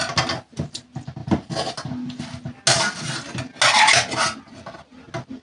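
Metal knife and fork scraping and clinking against a metal bowl and plates as food is served, with two louder scrapes a little past the middle.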